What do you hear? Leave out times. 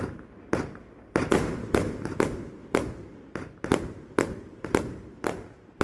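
Aerial fireworks display.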